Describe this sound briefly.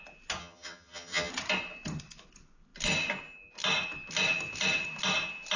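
Hand ratchet with an 11 mm socket clicking as a nut is run down on the bolt that holds the winch cable to the drum, with metallic ticks and a light ring from the metal parts.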